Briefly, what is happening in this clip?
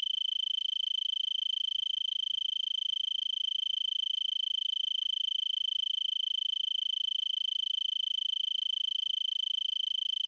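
Tree cricket stridulating.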